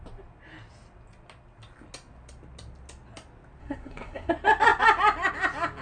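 Women laughing loudly together, a quick run of repeated bursts starting about four and a half seconds in and lasting under two seconds, after a few faint scattered clicks.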